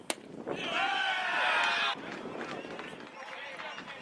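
A baseball pitch popping into the catcher's mitt, a single sharp crack about a third of a second in, followed by a loud, drawn-out shout lasting over a second that cuts off suddenly.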